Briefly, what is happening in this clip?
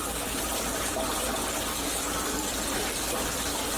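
Steady rushing noise like trickling water.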